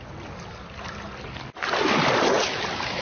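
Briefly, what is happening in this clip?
Small waves in shallow sea water sloshing and washing over a phone held at the water's surface. The water sound swells into several louder splashing surges.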